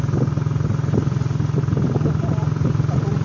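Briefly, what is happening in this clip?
Small motorcycle engine running steadily as it rides along, a low even drone with irregular rattling noise over it.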